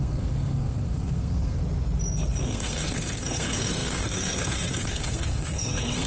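Sewing machine running steadily, stitching a collar facing onto a dress bodice; a higher hiss joins about two seconds in.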